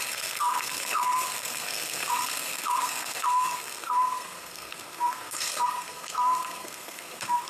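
Gochujang stew bubbling in a pot over a fire, a string of soft, irregular plops about every half second, with a few faint ticks.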